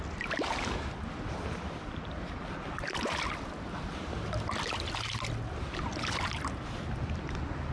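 Short splashes and sloshes of river water, several in a row, as a hooked brown trout is held and unhooked by hand at the surface.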